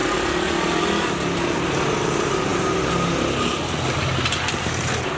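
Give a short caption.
Small motorcycle engine running steadily as the bike rides up and passes close by.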